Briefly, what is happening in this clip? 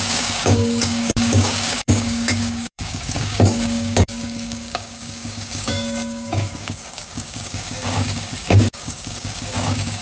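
Green peas, carrots and curry leaves frying in oil in a kadai, sizzling steadily, while a spatula stirs and knocks against the pan.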